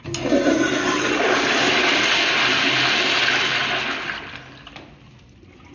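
Commercial toilet flushed by its chrome manual flushometer valve. A loud rush of water through the American Standard bowl starts a moment in, holds steady for about four seconds, then dies away.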